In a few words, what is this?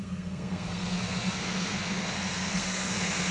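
steam locomotive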